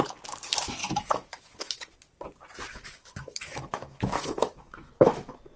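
Cardboard trading-card box being opened and foil card packs handled: irregular rustling and tapping, with a louder knock about four and a half seconds in.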